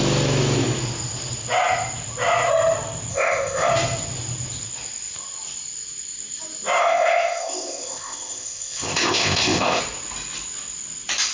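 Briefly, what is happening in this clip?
Young Labrador puppy whining and yelping in short, often falling calls, in clusters, excited by someone arriving.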